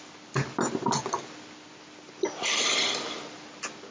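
Small clicks and taps of plastic parts and small screws being handled on a tabletop as a plastic current-clamp housing is taken apart. A short scraping rustle comes about two and a half seconds in, with a last click near the end.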